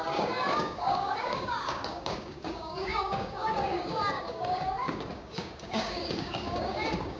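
A class of primary-school children shouting and cheering all at once during a relay game, with a few thuds among the voices.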